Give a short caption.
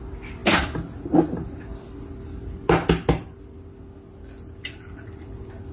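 Eggs being cracked into a mixing bowl.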